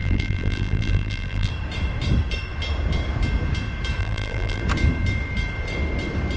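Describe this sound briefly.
Canadian Pacific double-stack container train rolling past over a level crossing, its cars giving a continuous low rumble and rail clatter. Over it, the crossing bell rings steadily.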